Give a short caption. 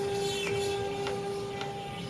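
CNC router running: the spindle gives a steady whine while the bit carves the board, with rasping cutting noise that swells and fades as the tool moves.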